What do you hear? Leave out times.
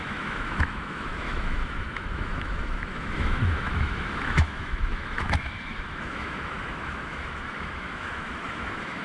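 Class IV whitewater rapids rushing loudly around a kayak, heard close up with water splashing on the microphone and several sharp knocks.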